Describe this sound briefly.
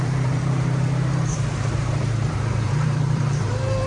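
Subaru Impreza's flat-four engine heard from inside the cabin while driving, a steady drone whose pitch steps up and down a few times.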